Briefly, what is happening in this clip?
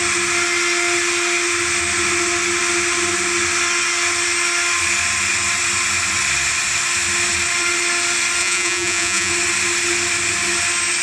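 Six-spindle CNC router carving machine running: its 2.2 kW air-cooled spindles hold a steady pitched whine over a constant hiss of the bits carving relief patterns into board.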